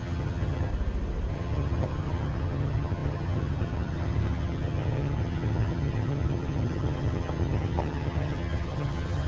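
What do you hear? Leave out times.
Honda PCX125 scooter's single-cylinder four-stroke engine idling steadily.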